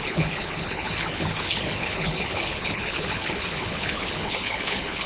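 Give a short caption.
Heavy rain falling, a steady hiss of water.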